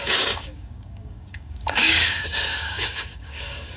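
A man sobbing: two sharp, breathy sob-gasps, one about half a second in and another about two seconds in, over a low steady hum.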